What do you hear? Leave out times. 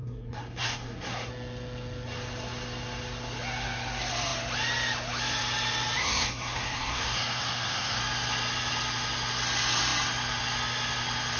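Electric drill spinning a ball-type cylinder hone inside an engine bore, honing the cylinder wall to a cross-hatch.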